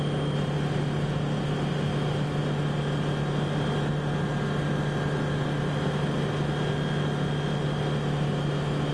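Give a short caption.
Rotax 912 flat-four engine and propeller of a BushCaddy R-80 ultralight floatplane running steadily in level flight, heard inside the cockpit as an even hum at a constant pitch.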